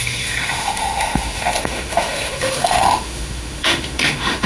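Petrol poured from a plastic bottle into a glass tumbler: a faint, thin trickle of liquid into the glass, followed by a few soft clicks near the end.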